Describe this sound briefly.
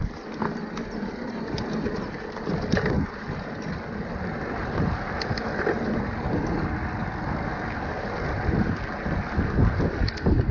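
Wind buffeting a handlebar camera's microphone over the rumble and rattle of a mountain bike rolling along a dirt trail, with a few louder rushes.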